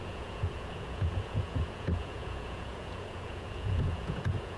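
Soft thumps and a few sharp clicks of typing on a computer keyboard, over a steady faint hum.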